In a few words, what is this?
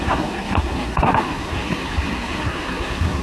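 clicks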